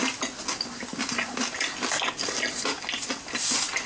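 Close-up chewing of a breaded, fried chicken strip: soft, irregular crunches and mouth clicks, several a second.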